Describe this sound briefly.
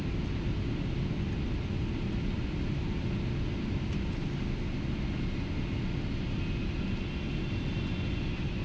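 Steady cabin noise of a Boeing 777-200LR on approach, heard from a window seat: the low rumble of its GE90 turbofans and the airflow.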